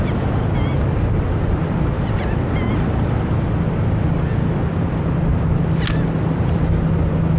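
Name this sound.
wind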